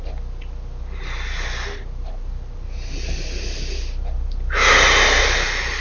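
A woman's breathing while exercising with a light dumbbell: three audible breaths, the last, about five seconds in, the loudest and longest exhale.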